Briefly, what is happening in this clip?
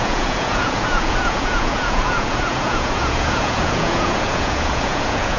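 Steady rushing water noise, an even hiss with no pitch.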